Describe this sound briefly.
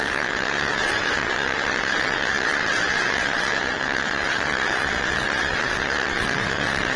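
Violent storm wind from a small tornado and its straight-line winds buffeting a security camera's microphone: a loud, unbroken rushing noise with a steady high tone running through it.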